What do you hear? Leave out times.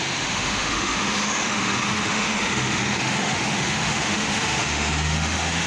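Intercity coach's engine pulling away and driving past in heavy rain.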